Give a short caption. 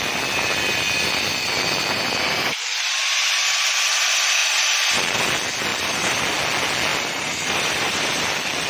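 Angle grinder with a thin cut-off disc cutting through the copper windings of an A/C compressor motor's stator: a steady rasping hiss with a faint high whine.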